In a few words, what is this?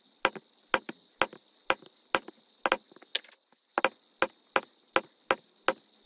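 mallet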